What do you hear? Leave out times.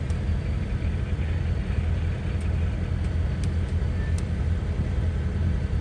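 Heavy engine running with a steady low rumble.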